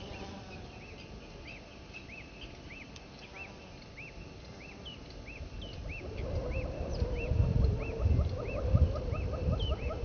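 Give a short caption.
Animal calls.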